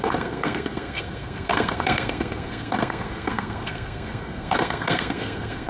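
Frontenis rally: the rubber ball cracking sharply off strung racquets and the front wall, the cracks coming mostly in pairs, a new pair every second or so.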